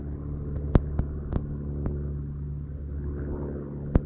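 A motor's steady low drone, holding one pitch, with a handful of sharp clicks over it, the loudest about a second in and near the end.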